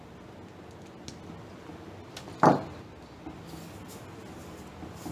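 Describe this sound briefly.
Sharp snips of a hand cutter trimming small shoots on a casuarina bonsai branch.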